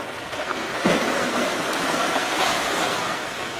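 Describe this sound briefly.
Rushing river water below a dam.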